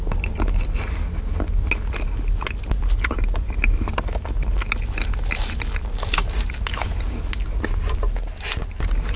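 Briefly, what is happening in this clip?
Close-miked chewing and mouth sounds of someone eating strawberry crepe cake with whipped cream, with many short clicks.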